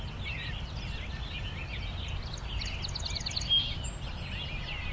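Outdoor park ambience: birds chirping and twittering all through, with a brief high whistled call about four seconds in, over a steady low rumble.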